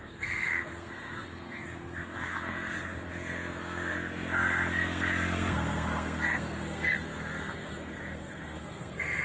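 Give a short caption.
Crows cawing again and again.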